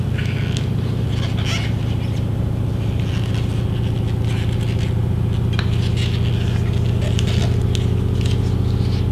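Soft, scattered rustling and scratching of a paper candy wrapper being pressed down and smoothed by hand, over a steady low hum.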